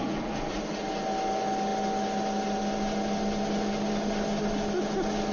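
Electric motor of a two-post car lift running with a steady hum as it raises the van.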